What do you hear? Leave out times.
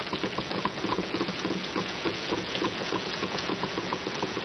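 A chamber full of lawmakers applauding by thumping their desks, with some hand clapping: a dense, irregular patter of thumps that keeps going.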